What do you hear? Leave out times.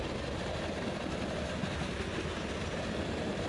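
CSX mixed freight train's cars rolling past close by: a steady rolling noise of steel wheels on the rail with no horn.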